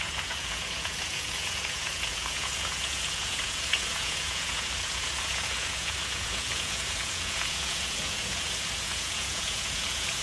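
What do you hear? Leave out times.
Flour-coated chicken pieces deep-frying in hot oil in a wok: a crackling sizzle that grows steadily louder as more pieces go into the oil.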